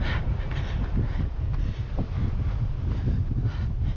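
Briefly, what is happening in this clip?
Wind buffeting a body-worn camera microphone.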